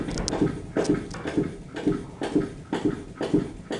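Barber chair's hydraulic foot pump being pumped to raise the chair: a run of soft, even knocks, about three a second.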